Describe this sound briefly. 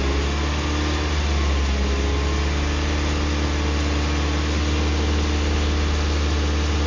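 2016 Mazda CX-5's Skyactiv four-cylinder petrol engine held at a steady 2200 RPM, heard from just above the open engine bay. It is a steady, even hum at constant pitch.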